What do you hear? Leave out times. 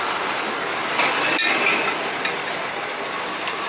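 Steady workshop room noise, a low even hiss, with a few sharp light clicks and knocks.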